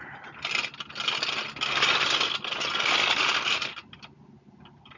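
Steel motorcycle lift clattering and rattling for about three seconds as it is pushed by its handle across asphalt, being repositioned under the motorcycle.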